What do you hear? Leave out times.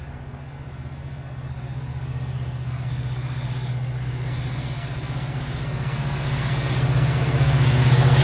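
Amtrak Pacific Surfliner passenger train approaching behind its EMD F59PHI diesel locomotive: a steady low engine rumble that grows louder as the train draws near. A faint wheel squeal comes from the curve.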